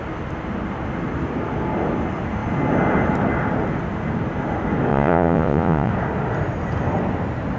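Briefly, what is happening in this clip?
Boeing 747-400ER landing.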